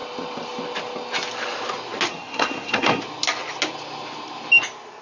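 A steak bag lifted out of a sous vide water bath with metal tongs, then a run of sharp plastic and metal clicks and clacks, about six over two and a half seconds, as the perforated plastic lid is set back on the container and the tongs are put down.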